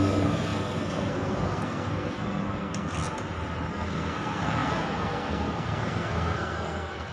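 Steady drone of vehicle engines nearby, with a few light metal clinks about two and a half to three seconds in as the stainless-steel muffler is fitted onto the motorcycle's exhaust.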